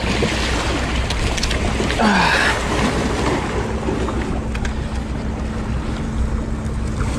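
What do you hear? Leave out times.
Small waves washing against rocks, with wind on the microphone and a steady low hum underneath.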